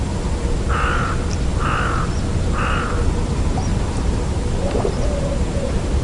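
A crow cawing three times, about a second apart, faint over a steady low background hiss.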